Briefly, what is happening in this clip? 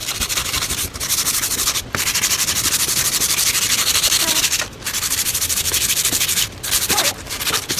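Sanding sponge rubbing back and forth over a carved wooden walking-stick handle, a scratchy hiss in strokes with short breaks.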